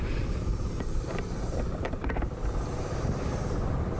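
Wind buffeting the microphone over the steady low drone of a Honda ADV 160 scooter's single-cylinder engine while riding, with a few short clicks about two seconds in.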